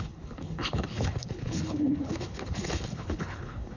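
Close handling noise of a sheet of paper and hands near the microphone: scattered taps, scrapes and rustles, the loudest about a second in.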